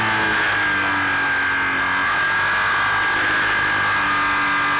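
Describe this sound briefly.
Motorcycle engine running at a steady road speed on a winding road, with rushing wind noise, its note easing down slightly a few times.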